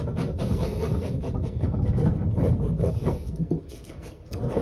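Pen scratching on sketchbook paper in many short, quick strokes, drawing the tread marks of a track. It is faint, with a brief pause a little before the end.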